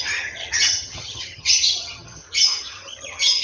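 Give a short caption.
House sparrows chirping steadily, many quick overlapping chirps.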